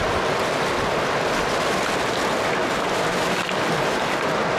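Steady rush of flowing river water, with a few light clicks of freshwater clam shells knocking together and on the rock as they are tipped out of a mesh bag, the sharpest nearly three and a half seconds in.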